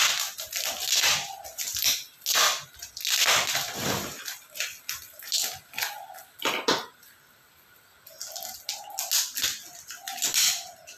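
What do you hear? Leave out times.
Irregular handling noise of the wrapping being pulled and torn off a coil of plastic-coated aluminium wire as it is unpacked, in uneven bursts with short pauses between.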